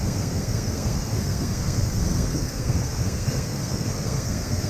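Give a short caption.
Tiger Falls waterfall pouring nearby: a steady, loud rush of falling water with a heavy low rumble that does not let up.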